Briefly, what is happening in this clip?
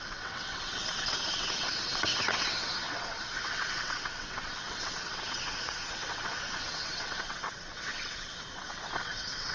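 Electric go-kart running at speed: a steady high-pitched motor whine with tyre and track noise.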